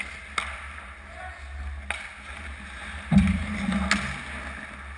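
Ice hockey play at the net: sharp clacks of sticks and puck, four of them, over the hum of the rink. About two-thirds of the way through, a loud low rush of skates scraping ice as a player skates right past the net, the loudest sound here.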